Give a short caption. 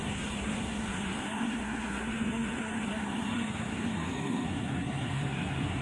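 JCB 3DX backhoe loader's diesel engine running as the front bucket pushes and levels soil, its pitch rising and falling with the load.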